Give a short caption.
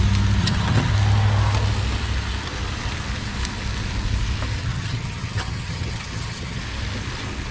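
Sausages, ham slices and onions sizzling on a gas grill's grill pan, a steady crackling hiss.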